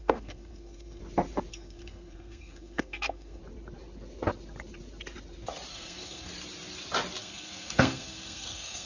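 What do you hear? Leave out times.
A few light clinks and knocks of bottles and a glass bowl as oil and vinegar are poured.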